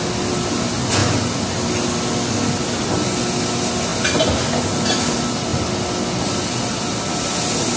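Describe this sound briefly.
Plastic injection-moulding machinery running with a steady hum, broken by a few short metallic knocks and clanks.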